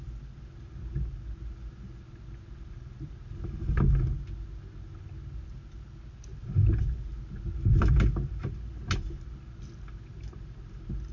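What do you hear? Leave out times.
A creel being hauled aboard a small open boat by hand.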